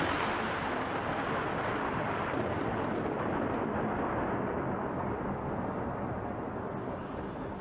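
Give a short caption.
Thunder from two lightning strikes.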